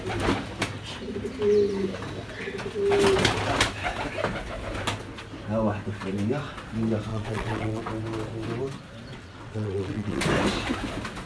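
Domestic pigeons cooing, several low drawn-out coos one after another, with occasional clicks and rustles.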